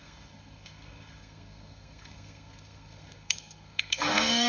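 Two quick clicks of the power button on a portable USB-rechargeable mini blender, then its small 3.6 V DC motor spins up with a rising whine near the end and runs at a steady high pitch, blades turning in the empty cup.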